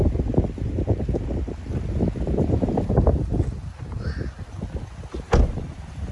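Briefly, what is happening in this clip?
Wind buffeting the phone's microphone outdoors: a gusty low rumble that surges and eases.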